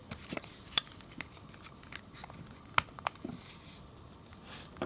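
Several sharp plastic clicks and handling noise as the battery pack is fitted onto the back of an LG B1300 mobile phone. The loudest click comes about two and a half seconds in.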